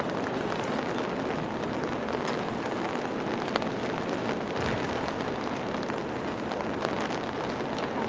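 Steady rain falling, with scattered sharp ticks of single drops; it cuts off abruptly near the end.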